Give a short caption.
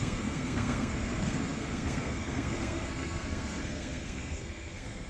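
Freight train of hopper wagons rolling past.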